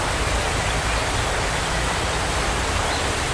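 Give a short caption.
Steady outdoor background noise: an even rushing hiss over a low rumble, with no distinct events.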